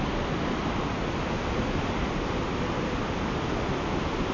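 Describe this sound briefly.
Jōren Falls, a waterfall in heavy flow, pouring down with a steady, even rush of falling water and spray.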